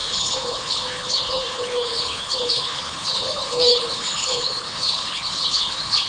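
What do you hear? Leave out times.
Many small birds chirping and twittering continuously in quick high notes.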